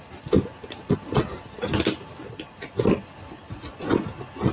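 Small boxed cosmetic products clicking, tapping and rustling as a hand rummages through a plastic kit box searching for one item: a dozen or so short, irregular knocks.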